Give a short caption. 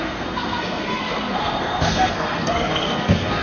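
Gym crowd chatter and calls during a volleyball match.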